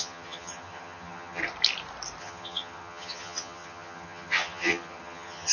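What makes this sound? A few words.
spatula stirring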